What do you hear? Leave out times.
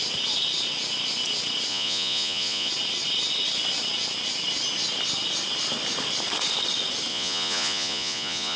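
Insects calling in a steady high chorus.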